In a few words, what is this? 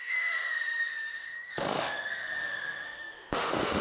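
firework battery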